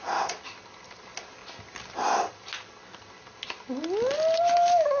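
Tuxedo kitten hissing twice, then giving a long rising growling yowl near the end, a defensive display at its own reflection taken for a rival cat; a few sharp clicks in between.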